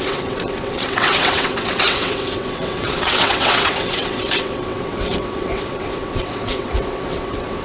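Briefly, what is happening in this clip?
Parchment paper crinkling and rustling under hands pressing and folding soft biscuit dough, in several short bursts, over a faint steady hum.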